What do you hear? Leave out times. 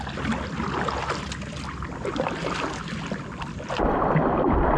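Kayak paddle strokes with small splashes and water lapping as a sea kayak is paddled slowly along.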